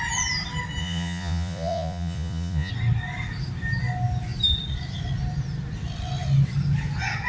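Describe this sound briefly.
A rooster crowing several times, each crow a long drawn-out call, with small birds chirping in between over a steady low rumble.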